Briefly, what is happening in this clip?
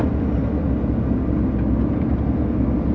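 JCB 3DX backhoe loader's diesel engine running steadily while the backhoe arm and bucket work the mud.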